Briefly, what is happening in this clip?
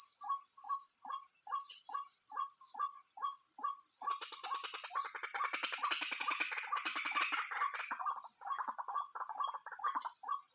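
White-breasted waterhen calls.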